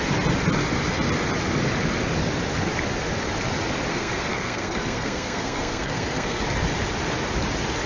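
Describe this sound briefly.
Flash-flood water rushing through a wadi channel: a steady, full rush of muddy torrent.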